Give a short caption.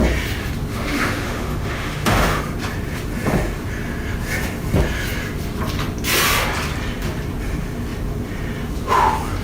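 A person doing repeated squat thrusts on a gym floor.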